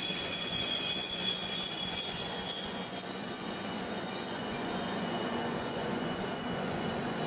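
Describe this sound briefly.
Passenger train coaches rolling slowly alongside the platform and braking to a stop.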